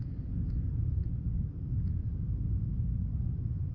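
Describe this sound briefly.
Steady low rumble of airliner noise from a McDonnell Douglas MD-88, recorded on board, with faint light ticks scattered through it.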